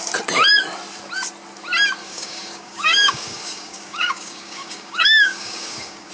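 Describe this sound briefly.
A newborn kitten mewing over and over.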